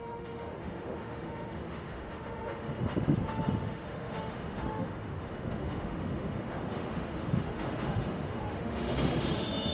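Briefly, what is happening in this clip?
R160 subway train approaching and braking to a stop alongside the platform.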